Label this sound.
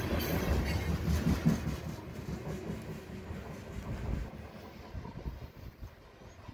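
freight train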